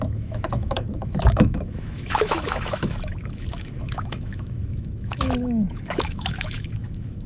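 Water splashing and knocks as a flounder is gripped by hand and lifted out beside a kayak's hull. The loudest is a sharp knock about a second in, and there is a short falling tone about five seconds in.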